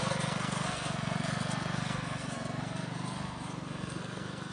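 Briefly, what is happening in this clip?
Riding lawn mower engine running steadily.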